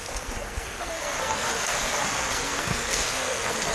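Steady wash of sea waves and wind, with faint voices in the background.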